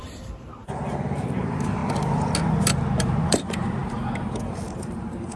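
A motor starts up suddenly about half a second in and keeps running with a steady low hum. A run of sharp clicks sounds over it in the middle.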